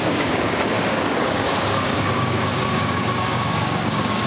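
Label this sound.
freight train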